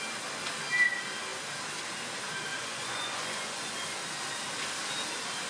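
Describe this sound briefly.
Steady rushing of a wood fire burning in a grill firebox, with a few knocks and short metallic clinks as logs are fed in with tongs.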